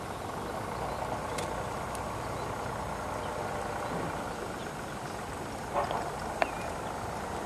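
Steady, fairly quiet outdoor background noise with no clear source, and a single sharp click about six seconds in.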